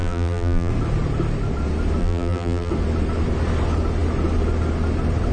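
Steady low rumble of riding a motor scooter: engine and wind noise on the microphone, unbroken throughout.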